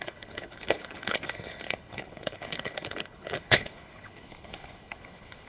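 Plastic packaging crinkling and rustling as it is handled, in irregular crackles with a sharp click about three and a half seconds in, quieter after that.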